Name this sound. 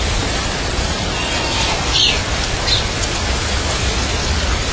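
outdoor ambience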